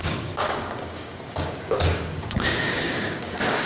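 About six faint, scattered clicks and taps of buttons and equipment being handled as a projection device is switched on and set up.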